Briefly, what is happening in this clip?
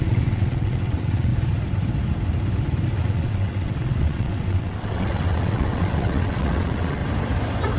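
Road traffic.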